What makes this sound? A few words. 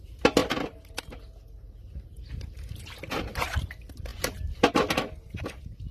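water splashing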